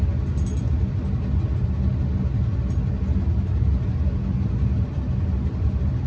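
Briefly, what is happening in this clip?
Steady low rumble of laboratory ventilation, typical of a running fume hood.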